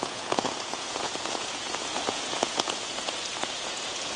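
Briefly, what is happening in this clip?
Rain falling.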